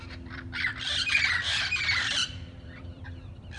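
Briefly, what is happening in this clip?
A flock of wild green parrots squawking in loud, harsh bursts of overlapping calls, with quieter gaps between the bursts. A faint steady hum sits underneath.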